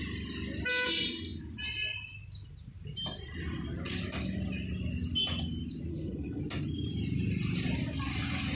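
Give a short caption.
Steady traffic hum with short vehicle-horn toots.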